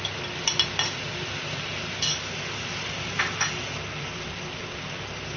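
Chicken pieces sizzling steadily in hot ghee in an aluminium pot, with a few short clinks and scrapes as a metal spoon pushes chopped chillies and herbs off a plate into the pot and a wooden spatula stirs.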